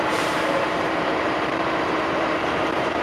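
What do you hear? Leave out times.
Interior of a single-deck bus under way, heard from a passenger seat: a steady drone of engine and running gear with several whining tones that slide in pitch now and then, and rattling of the body and fittings.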